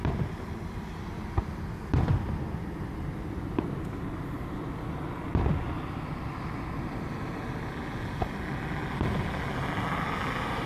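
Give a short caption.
Aerial fireworks shells bursting at a distance.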